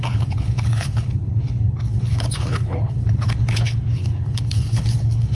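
1991 Upper Deck baseball cards being slid off a stack and flipped by hand: a string of short paper clicks and scrapes over a steady low hum.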